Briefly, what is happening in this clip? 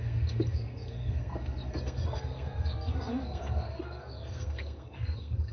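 Chickens clucking, with many short, high calls repeating throughout, over a steady low rumble.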